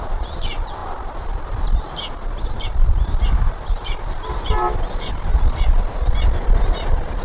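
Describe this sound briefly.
Wind rumbling on an outdoor nest-camera microphone.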